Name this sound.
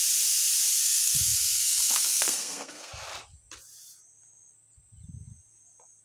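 hiss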